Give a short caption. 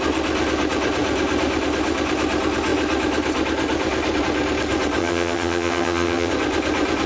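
A sailboat's engine running steadily under way, with a rapid, even beat.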